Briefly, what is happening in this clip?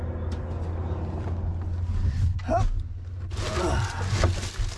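Rummaging through rubbish in a plastic wheelie bin: plastic bags and wrappers rustling and crinkling, with plastic drink bottles and aluminium cans knocking and clicking as they are handled. A steady low rumble runs underneath.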